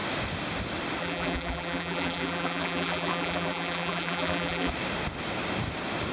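Loud, steady rush of a river's whitewater rapids in flood, with some wind rumble on the microphone.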